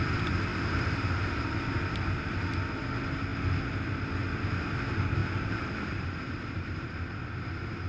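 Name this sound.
ATV engine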